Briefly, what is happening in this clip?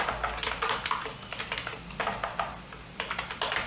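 Computer keyboard being typed on, keys struck in short irregular runs.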